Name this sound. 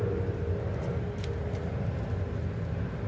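vehicle engine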